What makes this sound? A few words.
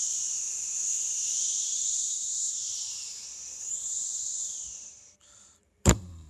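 sound effect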